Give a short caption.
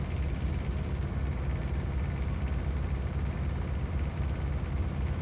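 Diesel engine of a trailer-mounted mastic melter-applicator running steadily, a continuous low drone.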